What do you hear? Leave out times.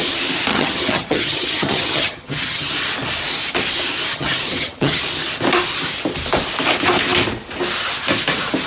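A cloth rag rubbed hard back and forth over a waxed, painted wooden dresser panel, buffing liming wax to a satin sheen: a steady scrubbing hiss broken by short pauses between strokes.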